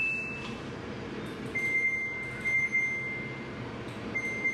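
Washing machine control panel beeping as the wash programme is set: a short beep at the start, then a single long tone of about two seconds, and another of about a second near the end, over a steady hiss.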